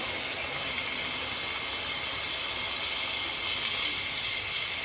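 A hot lump of grill charcoal held in tongs in a bowl of water, hissing steadily as the water quenches it.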